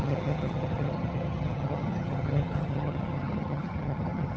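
City street ambience on a tram street: a steady low rumble of traffic, with a brief louder knock about two and a half seconds in.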